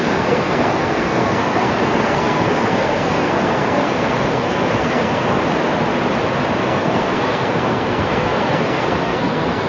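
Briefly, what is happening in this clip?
Steady rushing of a fast, rocky river riffle, water pouring over stones with no breaks or distinct splashes.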